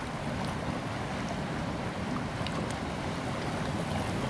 八代灣, Koto island - Tide and Wave
Hiding inside Rocks, Tide and Wave
Zoom H2n MS+XY
29 October 2014, ~17:00